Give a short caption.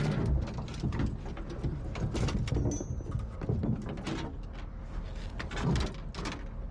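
Fishing rods and other salvaged items being handled and set down on a pickup truck's ribbed bed liner: irregular knocks, taps and scrapes.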